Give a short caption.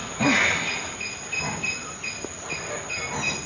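Insects chirping in the background: a steady high whine with a fast, even pulsed chirp over it, broken a few times by short louder rustling bursts.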